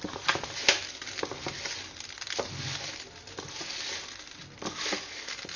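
Hands kneading and turning small pieces of raw meat with salt, spices and oil in a plastic bowl: irregular wet rustling and squishing, with a sharp click about half a second in.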